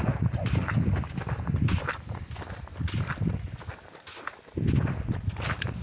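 Footsteps on beach sand, about two steps a second, with a low rumble beneath and one heavier step about four and a half seconds in.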